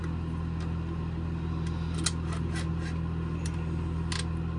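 A few light plastic clicks and taps as a cordless trim router is handled and its base and clamp lever are fitted, over a steady low mechanical hum.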